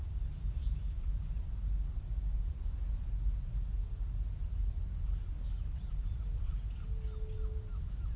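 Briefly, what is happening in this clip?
Nature ambience: a steady high insect drone over a low rumble.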